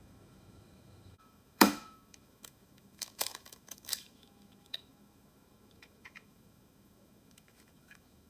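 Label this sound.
plastic packaging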